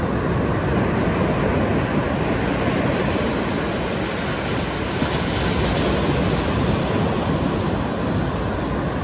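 Atlantic Ocean surf breaking on the shore: a steady rush of waves, swelling slightly in loudness now and then.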